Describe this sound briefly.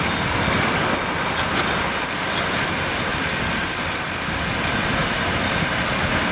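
Daewoo 255 LC-V excavator's diesel engine and hydraulics working steadily under load as it digs soil and swings to load a dump truck, with a few sharp clanks from the bucket and linkage along the way.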